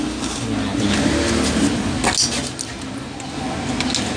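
Small metal clinks and clicks as a screwdriver works at a laptop's metal hinge and its screws, with one louder clink a little past two seconds and a sharp click near the end.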